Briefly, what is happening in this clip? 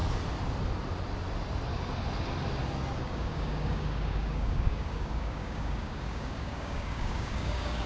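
Street ambience of motor traffic on a busy city avenue: a steady rumble of passing vehicles that swells several times as nearer ones go by.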